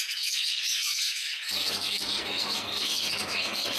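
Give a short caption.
Birds chirping: a quiet, steady chorus of many small, high chirps.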